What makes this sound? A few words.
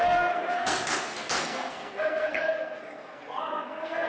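airsoft game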